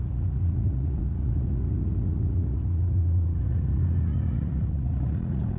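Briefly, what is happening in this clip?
Off-road vehicle engine running under way, its pitch rising and falling with the throttle.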